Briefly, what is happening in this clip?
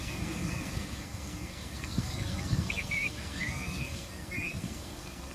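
Outdoor ambience: wind rumbling on the microphone.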